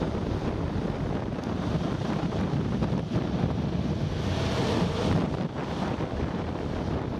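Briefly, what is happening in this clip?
Wind rushing over the microphone with the rolling rumble of urethane longboard wheels on tarmac, steady throughout.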